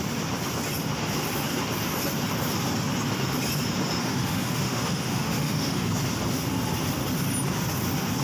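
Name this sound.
freight train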